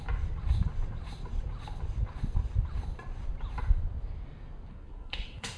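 Bicycle floor pump being worked at a tyre valve, with short strokes of air about two a second. Near the end come two short, sharp bursts of hiss.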